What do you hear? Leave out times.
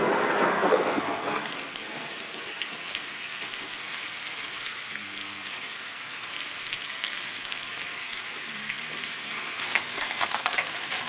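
Thunderstorm.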